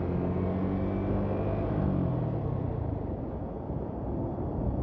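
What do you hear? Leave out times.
Yamaha sport motorcycle's engine accelerating hard through the gears.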